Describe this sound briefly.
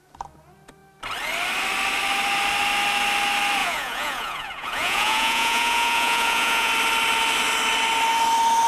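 Condor food processor mixing a batter. A few clicks come as the lid and pusher are set in place.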